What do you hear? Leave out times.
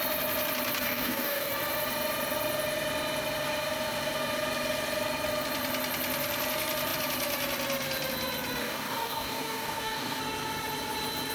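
Ride-on concrete floor grinder's electric motors running with a steady whine.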